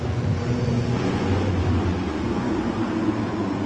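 A full gate of supercross motorcycles revving their engines together at the starting line, a dense layered engine drone; about a second in the pitch climbs as the revs build.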